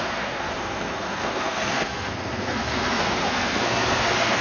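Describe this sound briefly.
Small sea waves washing on the shore, a steady rush of surf, with wind buffeting the microphone.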